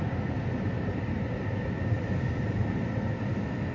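Steady low rumble of a car's engine and tyres, heard from inside the cabin while it drives slowly.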